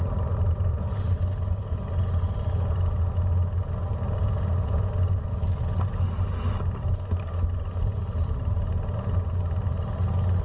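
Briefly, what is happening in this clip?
Steady, loud low rumble of a vehicle riding slowly along a brick-paved street.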